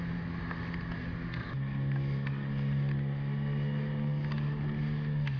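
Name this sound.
outboard motor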